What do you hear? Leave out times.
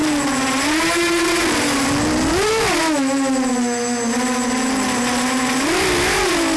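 Walkera Runner 250 racing quadcopter's brushless motors and propellers, heard close up from the craft itself.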